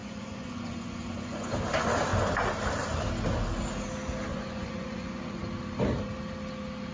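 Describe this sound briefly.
Refuse lorry's diesel engine running while its Terberg OmniDel hydraulic bin lift raises a wheelie bin, with a steady hydraulic whine.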